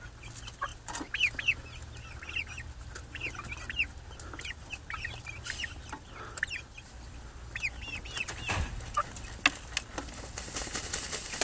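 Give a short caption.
A flock of hens clucking and giving many short, high calls, with a few sharp knocks and scuffs as they peck and scratch in the dirt.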